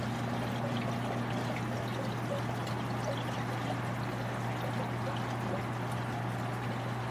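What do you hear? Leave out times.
Reef aquarium water trickling and splashing steadily, over a steady low hum.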